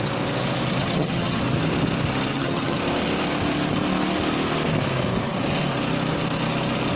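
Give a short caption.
Small motorcycle engine running at riding speed, its pitch rising and falling as the throttle changes.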